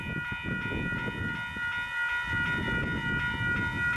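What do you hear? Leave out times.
Level-crossing warning bells ringing steadily over the rising rumble of an approaching freight train's DXC-class diesel locomotives.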